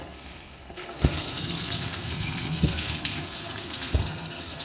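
Mutton stock boiling hard in a steel pot, a steady bubbling that grows louder about a second in. A few soft low knocks come through it.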